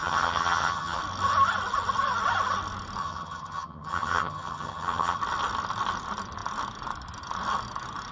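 Fishing reel giving a continuous ratcheting buzz while a strong trevally is fought on the line, with a brief break about four seconds in.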